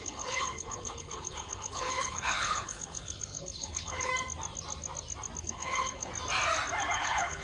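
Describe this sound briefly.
A flock of chickens, hens and roosters, clucking and calling over and over as they peck at feed, with a rooster crowing now and then.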